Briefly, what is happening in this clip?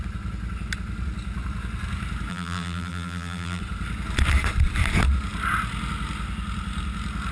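ATV engine running along a snowy trail, rising in revs a few times.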